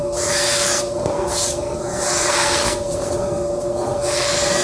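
Foam sponge brush stroked over Kent paper, spreading cyanotype sensitizer: soft swishing brush strokes, a few in a row with short gaps between them.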